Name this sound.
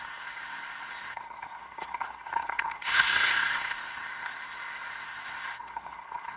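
sewing machine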